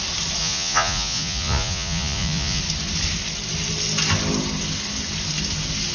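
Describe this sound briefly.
Sliced onions and pieces of fried chicken sizzling in a little oil in a pan while being stirred with a metal spatula. The spatula scrapes the pan and knocks against it a few times.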